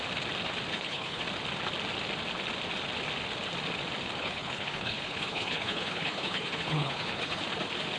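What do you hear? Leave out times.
Steady rushing of river water, an even hiss that is strongest in the upper range.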